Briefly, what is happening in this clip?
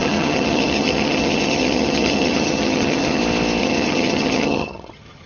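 Airbrush compressor running steadily, with the hiss of air and paint through the airbrush.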